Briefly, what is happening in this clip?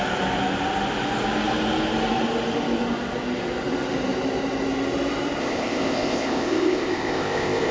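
JR E231 series electric commuter train pulling away from the platform.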